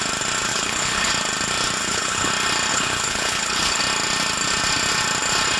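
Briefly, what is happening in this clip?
Boyer No. 1 pneumatic hammer running steadily without a break, rapidly hammering a plain-ended beading tool that folds a boiler tube end down onto the tube plate: the finishing stage of beading over the tube.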